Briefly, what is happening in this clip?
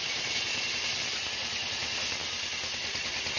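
Old stationary diesel engine running steadily, driving a belt-driven band saw while a log is fed through the blade, with a steady high whine over the engine's even beat.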